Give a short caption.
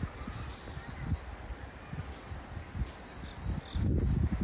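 Insects chirping in a steady, evenly pulsing high chorus. Irregular low thumps and a few sharp clicks come and go over it.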